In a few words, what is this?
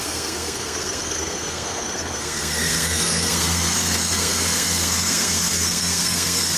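diesel train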